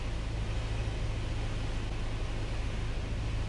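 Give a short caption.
Steady cockpit noise of a Piper Cherokee 180 in flight: its four-cylinder Lycoming engine and propeller running at an even low hum, with a haze of wind noise over it.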